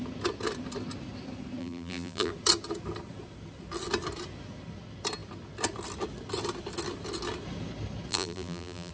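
Ratchet wrench and socket clicking and clinking on metal in irregular, faint taps as the nuts holding a steel mounting plate inside a steel enclosure are loosened.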